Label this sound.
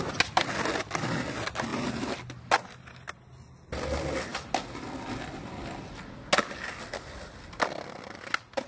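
skateboard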